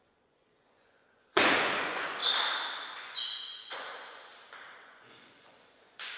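Table tennis ball strikes. After a quiet start, a quick run of sharp pinging clicks comes about one and a half seconds in, then a few single knocks about a second apart, each trailing off in the echo of a large hall.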